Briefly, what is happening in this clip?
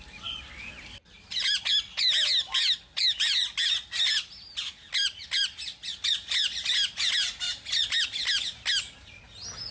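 Rose-ringed parakeet (Indian ringneck) calling in rapid runs of short, high-pitched squawks.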